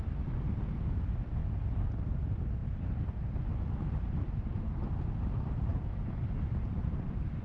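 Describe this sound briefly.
Steady low rumble of a car driving at speed through a road tunnel: tyre and road noise with wind buffeting a microphone mounted on the outside of the car.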